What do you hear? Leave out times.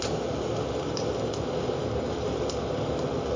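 Gas-shielded flux-cored welding arc, Bohler Diamond Spark 52 RC wire at 22.5 volts, crackling steadily with frequent sharp spatter pops as a fill pass is laid in a beveled steel joint.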